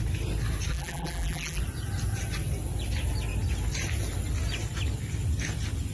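Birds chirping in short, scattered calls, over a steady low rumble.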